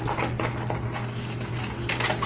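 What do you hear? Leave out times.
Scissors snipping through printer paper in many short, irregular cuts, cutting a paper circle out of a sheet, with a steady low hum underneath.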